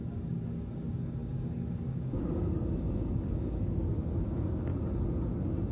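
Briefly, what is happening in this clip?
Jet airliner cabin noise heard from a window seat.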